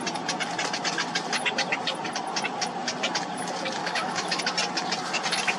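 Cinnamon bittern chicks begging for food: a faint, fast, uneven run of short, high ticking calls.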